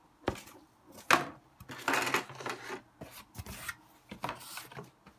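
Sheets of cardboard being handled and moved on a table: a string of sharp knocks and short scraping rustles, the loudest knock about a second in.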